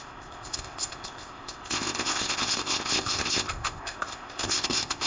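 Small metallic clicks and ticks of hand tools on the pan-head screw and nylock nut that clamp the handle of an aluminium Granberg Alaskan chainsaw mill. The clicks are sparse at first and come thick and fast from about one and a half seconds in.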